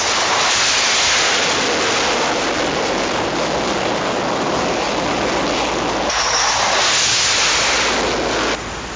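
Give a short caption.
Fighter jet engine noise as a jet flies low past a carrier flight deck.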